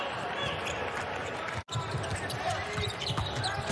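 Basketball game sounds from the court: a ball dribbled on a hardwood floor, with voices from the court, in a near-empty arena. The sound drops out for an instant just under two seconds in.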